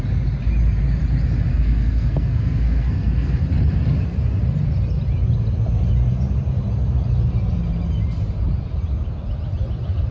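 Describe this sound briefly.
Outdoor ambience.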